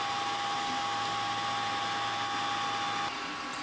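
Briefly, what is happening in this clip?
MakerGear M2 3D printer running: a steady whir of its cooling fans and motors with a few steady tones.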